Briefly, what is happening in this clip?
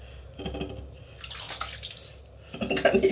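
Water splashing and dripping in irregular bursts as a wet kitten is washed by hand over a plastic basin.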